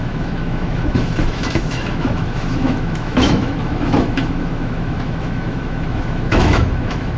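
Knocks, clunks and scraping as a bulky Dometic RM1350 RV absorption refrigerator is slid out through the doorway and down the entry step, with sharp knocks about three and a half and four seconds in and the loudest thump about six and a half seconds in. A steady low hum runs underneath.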